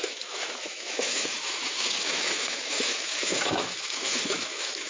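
Crinkling and rustling of plastic close to the microphone, with many small clicks and a louder bump about three seconds in.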